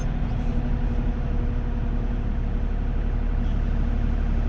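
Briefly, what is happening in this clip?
Kubota KX040 mini excavator running steadily, heard from the operator's seat as it tracks along and works its boom and bucket.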